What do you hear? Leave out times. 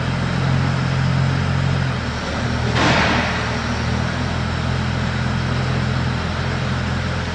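Wheeled mini excavator's engine running steadily under hydraulic load, its note shifting as the boom and bucket dig and dump soil.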